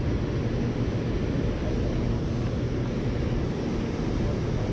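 Steady rush of water pouring through a dam's open spillway gates into the river below, a constant low noise with no breaks.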